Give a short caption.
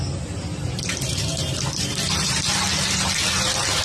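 Water running and splashing.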